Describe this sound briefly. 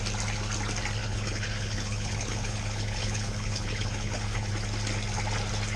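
Water from a PVC return pipe pouring and splashing steadily into a pool pond, with a steady low hum underneath.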